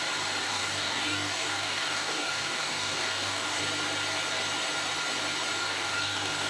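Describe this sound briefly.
Steady whir of rack-mounted server cooling fans: several fixed tones over a dense hiss.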